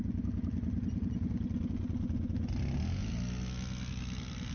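Kawasaki KFX 700 V-Force quad's V-twin engine chugging at low revs from on board. About three seconds in a second quad pulls alongside and revs up, with a hiss of dirt thrown up by the tyres.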